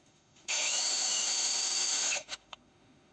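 Cordless drill run once for under two seconds, its bit deepening a blind hole in a KAMAZ engine casting so that it can be tapped for a thread. Starts and stops abruptly at steady speed.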